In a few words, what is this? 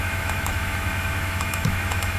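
keyboard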